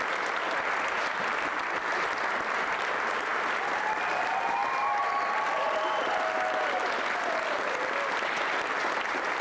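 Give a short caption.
Theatre audience applauding steadily as the dancers bow.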